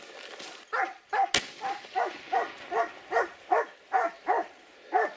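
A hunting dog barking at a downed wild boar in a steady, rapid run of about a dozen barks, two to three a second, starting about half a second in. A single sharp click cuts in about one and a half seconds in.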